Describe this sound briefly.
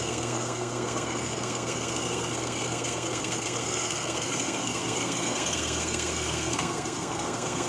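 Drill press running, its bit boring through a short section of PVC pipe clamped in a vise: a steady motor hum under the cutting noise.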